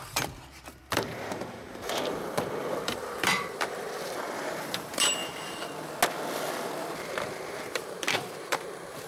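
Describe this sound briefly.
Skateboard rolling on a smooth skatepark surface, with many sharp, irregular clacks of the board's tail and wheels hitting the ground as tricks are popped and landed.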